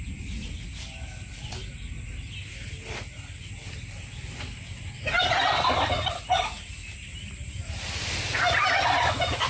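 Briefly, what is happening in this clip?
Domestic fowl calling.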